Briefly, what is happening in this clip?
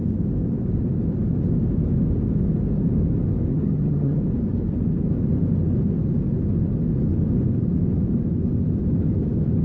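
Airbus A320's twin jet engines at takeoff power, heard from inside the passenger cabin: a loud, steady rumble through the takeoff roll and the climb-out.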